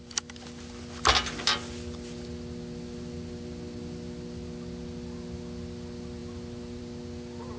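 Handling noise as a break-action rifle is shouldered and settled onto a rest: a couple of sharp knocks about one and a half seconds in, over a steady low hum.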